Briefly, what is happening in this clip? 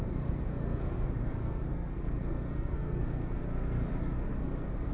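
Bajaj Dominar 400's single-cylinder engine running steadily while the motorcycle cruises along an open road.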